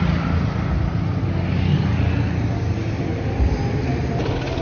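Road traffic at close range: car and motorcycle engines running in slow, congested traffic, giving a steady low engine hum.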